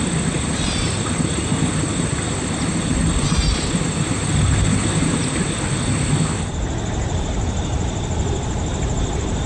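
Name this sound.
insects, water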